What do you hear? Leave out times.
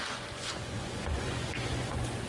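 A large sheet of print paper rustling as it is lifted and flipped over by hand.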